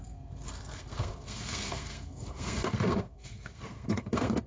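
Handling noise: a few light knocks and rustles, loudest about three seconds in and again just before the end, as a packaged frozen meal and other items are handled. A faint steady hum runs underneath.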